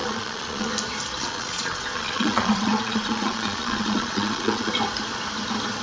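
Bathroom sink faucet running steadily, water splashing into the basin, with a few light clicks and knocks of handling.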